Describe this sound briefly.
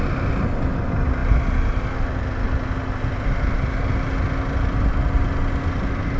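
A motorcycle engine running on the move, with wind rushing over the microphone.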